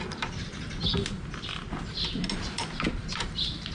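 Irregular sharp metal clicks and taps of a wrench working the 14 mm banjo bolt that fixes the brake hose, with its copper washers, to the master cylinder.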